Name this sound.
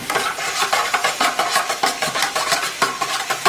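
frying bacon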